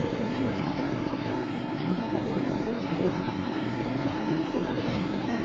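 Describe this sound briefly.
Steady mechanical hum over a constant rush of moving water, from a reef aquarium's pumps circulating the tank water.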